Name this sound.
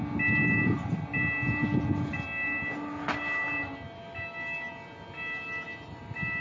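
warning beeper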